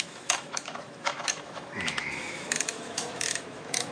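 Ratchet wrench clicking in short, irregular runs as a bolt in the starter solenoid bracket of an outboard engine is worked loose, with a brief squeak about two seconds in.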